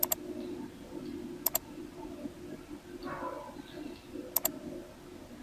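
Computer mouse button clicked three times, each a quick pair of sharp clicks, over a steady low hum.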